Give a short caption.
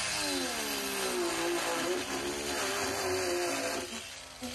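Angle grinder with a homemade carbide-tipped cutter slicing around an old steel-belted tyre.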